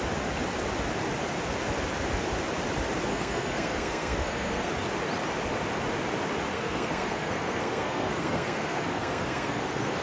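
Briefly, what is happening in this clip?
Shallow mountain stream flowing over stones and riffles.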